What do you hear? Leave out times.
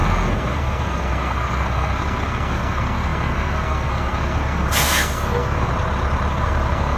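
1995 Ford AeroMax L-9000 truck tractor's diesel engine running as the truck drives.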